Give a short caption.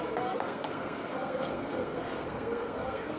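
Distant, unintelligible voices of a football team at practice, calling and talking.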